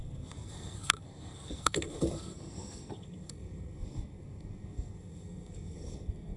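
Two sharp knocks about a second apart, with a brief rattle after the second, as a speckled trout is handled and laid on a measuring board on the fibreglass boat deck, over a steady low rumble; a few faint clicks follow.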